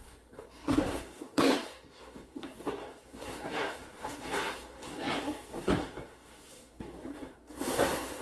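A string mop plunged up and down in a plastic mop bucket of soapy water, repeated wet swishes and plastic clunks, with a sharp clunk about one and a half seconds in and a louder stroke near the end.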